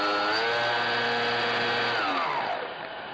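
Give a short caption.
An electric RC plane's motor and propeller whine.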